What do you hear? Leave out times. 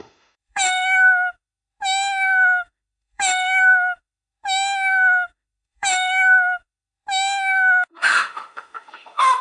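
A run of different animal calls, one recording after another.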